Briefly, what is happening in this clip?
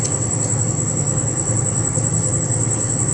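Steady low background hum with a constant high-pitched whine, and a few faint light clicks of split-ring pliers working a treble hook and split ring on a lure.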